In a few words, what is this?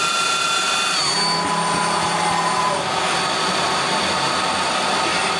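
CNC lathe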